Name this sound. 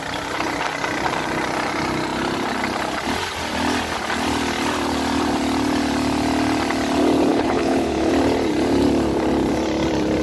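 motorcycle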